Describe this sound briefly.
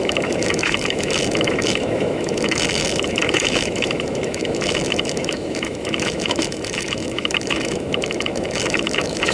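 Mountain bike ridden over a bumpy forest dirt trail, heard through a handlebar-mounted camera.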